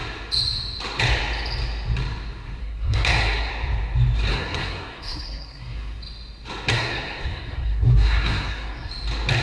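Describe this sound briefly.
A squash ball being struck by rackets and hitting the court walls in rallies.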